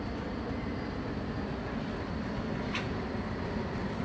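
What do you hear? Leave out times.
Alco diesel locomotives rumbling steadily as they roll past on the track, with a few sharp clicks from the wheels over the rail.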